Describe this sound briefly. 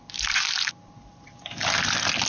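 Thin metal spatula scraping creamy concealer out of a NARS concealer tube and across a plastic sheet.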